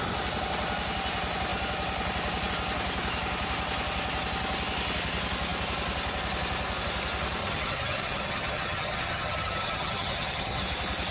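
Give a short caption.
Band sawmill running with a steady, fast-pulsing motor drone while its blade cuts lengthwise through a rain tree log.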